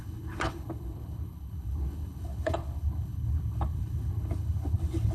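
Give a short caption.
Scattered small clicks and knocks of hands and pliers working a rubber fuel hose and its clamp onto a motorcycle's fuel line, over a low steady rumble.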